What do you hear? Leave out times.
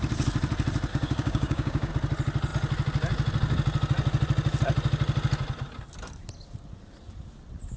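Yamaha YZF-R125's 125 cc single-cylinder four-stroke engine breathing through a Mivv GP aftermarket exhaust.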